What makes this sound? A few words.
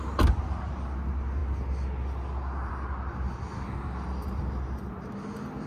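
car door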